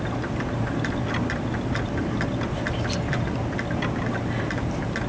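A crowd of solar-powered dancing toys ticking as their little solar-driven rocking mechanisms swing, a scatter of small sharp clicks several times a second, out of step with one another.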